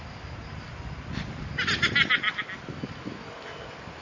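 A bird gives a quick chattering call of about ten rapid high notes, about two seconds in, over a steady low outdoor rumble.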